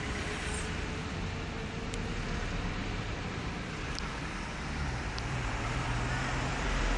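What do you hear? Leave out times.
Motor vehicle engine running steadily with road noise, its pitch drifting slightly.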